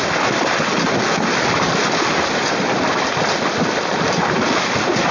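Several horses wading through shallow creek water, hooves splashing in a continual, irregular churn of short splashes.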